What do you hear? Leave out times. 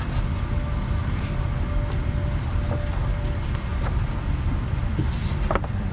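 Steady low rumble in an airliner's cabin.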